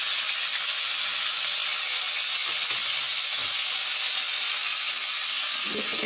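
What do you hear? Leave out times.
Chicken pieces frying in shallow oil, with a steady sizzle.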